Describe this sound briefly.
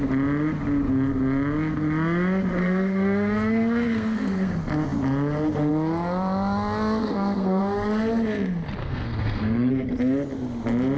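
Volvo drift car's engine revving up and down over and over as the throttle is worked through a drift, heard from a camera mounted on the car's body.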